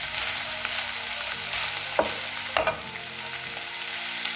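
Chips, carrot strips and chicken drumsticks sizzling in a non-stick frying pan while a wooden spatula stirs them through, with two louder scrapes of the spatula in the pan a little past two seconds in.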